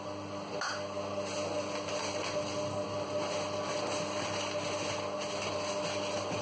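A sharp click about half a second in, then a steady hum from the electric hob heating a frying pan of oil, with faint scattered crackles. Paper towel rustles near the end.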